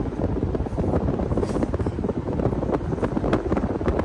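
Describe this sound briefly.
Wind buffeting the microphone: a loud, continuous rumbling rush that swells and dips unevenly, with frequent crackles.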